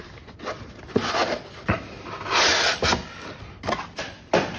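Cardboard box being opened by hand, its lid slid off the base: rubbing and scraping of cardboard on cardboard with a few light taps, the longest and loudest rub about two and a half seconds in.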